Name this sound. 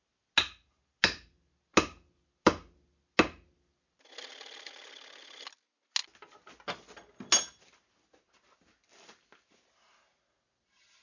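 mallet strikes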